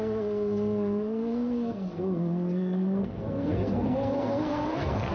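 Group B rally car engine revving hard on a gravel stage. Its pitch climbs, falls sharply twice, about two and three seconds in, then climbs again.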